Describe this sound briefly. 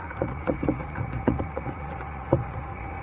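Fishing net being hauled by hand over the side of a small wooden boat.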